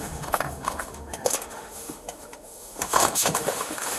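Body-worn camera handling noise inside a car: irregular clicks, knocks and rustling as the wearer moves, with a louder cluster of clatter and rustle about three seconds in.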